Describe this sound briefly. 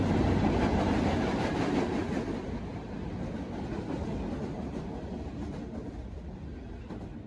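Union Pacific freight train passing at close range.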